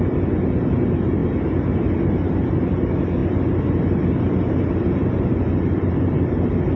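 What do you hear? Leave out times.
Steady low drone of a ship's engines and machinery, unchanging throughout.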